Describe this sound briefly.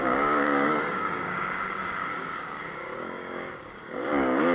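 Single-cylinder four-stroke engine of a 2014 Honda CRF 250 motocross bike, heard on board, revving up and falling back again and again as the throttle is opened and closed.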